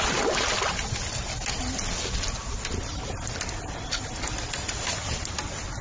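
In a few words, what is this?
water splash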